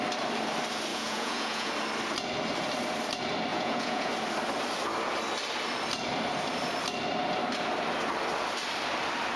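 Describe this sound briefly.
CNC hydraulic die forging hammer (16 kJ) striking hot steel in its die.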